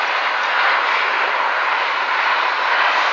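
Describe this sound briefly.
Steady wash of distant freeway traffic noise, with no single vehicle standing out.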